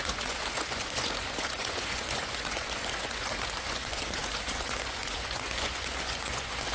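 Steady rain falling on garden leaves and surfaces, an even hiss with many sharp ticks of single drops.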